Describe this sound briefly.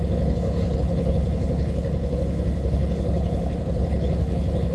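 Fishing boat's engine running steadily: a low, even drone that holds the same pitch and level throughout.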